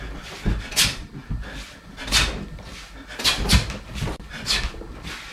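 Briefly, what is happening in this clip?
A man's sharp, forceful breaths while shadowboxing: about six short huffs at irregular intervals, one with each burst of punches.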